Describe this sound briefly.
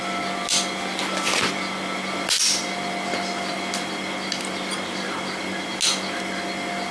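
Folding pocket knife flicked open and snapped shut by hand: four sharp metallic clicks of the blade swinging out and locking or closing.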